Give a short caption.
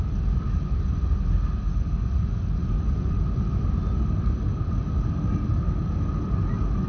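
Airliner cabin noise during the landing roll, heard from a window seat over the wing.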